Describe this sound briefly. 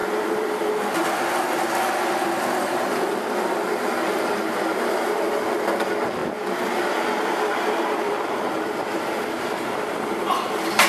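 Skateboard wheels rolling steadily over a concrete parking-garage floor, a continuous rumble.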